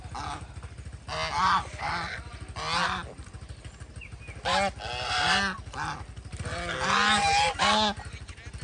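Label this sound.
poultry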